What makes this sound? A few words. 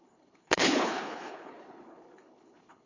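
gunshot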